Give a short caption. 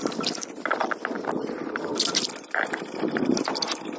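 Raw potato wedges being lifted out of a glass bowl of water by gloved hands and laid on paper towel: small splashes, drips and soft wet handling, with scattered light clicks.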